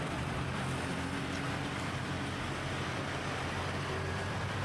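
Steady low engine hum from a tram creeping slowly closer on its track, over the even noise of road traffic.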